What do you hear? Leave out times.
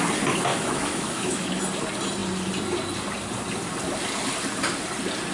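Steady rush of running water from a pedicure spa chair's foot basin.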